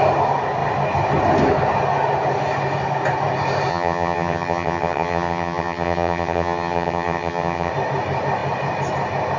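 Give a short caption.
Passenger train running on the rails, heard from its last carriage: a steady rolling noise with a constant hum, and a few louder knocks from the wheels over rail joints or points.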